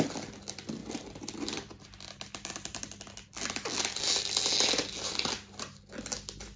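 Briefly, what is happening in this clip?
Packaging crinkling and tearing as a headphone box and its case are unwrapped and handled. Irregular rustles and clicks.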